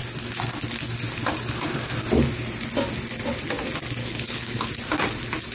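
Diced sausage sizzling and crackling in hot oil in a frying pan, stirred with a plastic spatula that scrapes and knocks against the pan now and then, most strongly about two and a half seconds in and again near the end.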